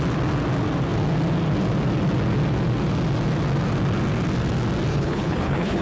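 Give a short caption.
Loud, steady engine roar that holds unchanged throughout.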